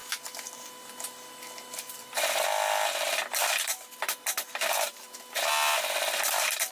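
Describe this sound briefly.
Fabric being handled at a Juki industrial sewing machine: scattered rustles and clicks.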